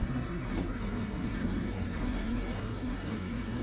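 Steady mechanical hum of a running engine or motor, with an unchanging low tone.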